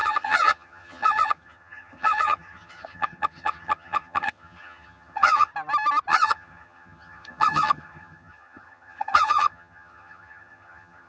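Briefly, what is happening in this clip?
Geese honking: short, loud honks in clusters with brief gaps.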